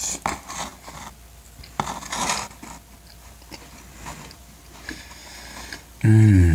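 Close-up eating sounds as a forkful of soft guava cake is taken and chewed: two short clusters of wet mouth noises, then near the end a loud, low, falling hum of pleasure, an 'mmm'.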